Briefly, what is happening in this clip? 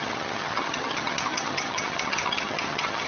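Many small, irregular clicks and taps over a steady hiss.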